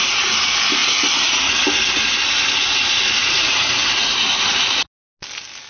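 Marinated chicken mince frying in oil in a non-stick pan: a steady sizzle with a few soft scrapes of a silicone spatula stirring it. About four and a half seconds in, the sound cuts out for a moment and the sizzle comes back much quieter.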